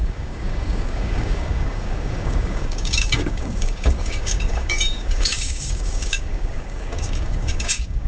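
Wind buffeting the microphone over sea noise. From about two and a half seconds in, a run of irregular metallic rattles and clinks as the anchor and its chain are handled and stowed in the boat.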